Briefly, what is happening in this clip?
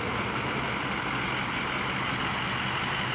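A vehicle engine idling steadily under street traffic noise.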